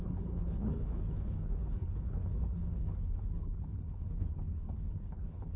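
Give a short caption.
A 2023 Chevrolet Corvette C8's 6.2-litre V8 running on the move with a steady low drone.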